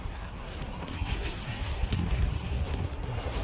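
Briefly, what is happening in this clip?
Mountain bike riding over grass and onto a rough dirt trail: wind rumbling on the microphone over tyre noise.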